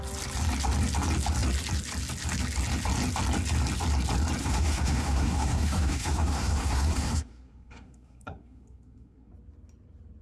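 Wooden pestle (surikogi) grinding minced sardine in a ridged Japanese suribachi mortar: a dense, uneven scraping and mashing that stops abruptly about seven seconds in, followed by a couple of light clicks.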